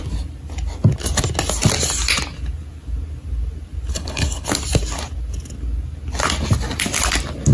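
Crinkling and rustling of a squishy's clear OPP plastic bag and card hang tag being handled, in irregular bursts, with a quieter stretch in the middle.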